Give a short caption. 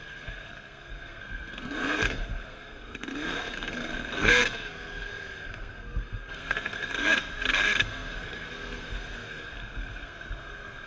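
Dirt bike engine being ridden, revving up and dropping back again and again as the throttle is opened and closed, its pitch climbing with each burst.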